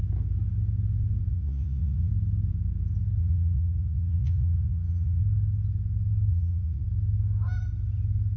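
Steady low rumble on a fishing boat, with a goose honking once, briefly, about seven and a half seconds in.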